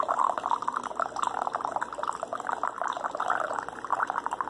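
Hot coffee pouring in a thin stream from a thermos flask into a ceramic mug, a steady trickling that cuts off right at the end.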